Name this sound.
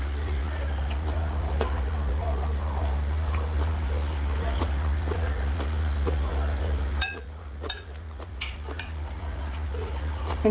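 cutlery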